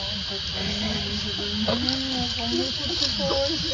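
People talking in low voices, over a steady high drone of insects.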